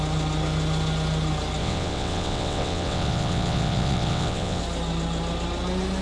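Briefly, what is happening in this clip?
Heavy equipment engine running at the work site.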